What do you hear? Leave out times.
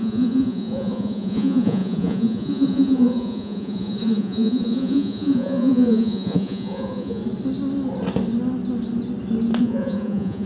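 Background ambience.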